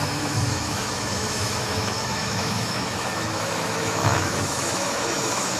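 Small model gas turbine running at a steady whine, with a thin high tone over a rushing noise and a low rumble that swells and fades.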